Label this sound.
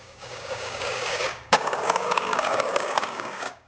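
skateboard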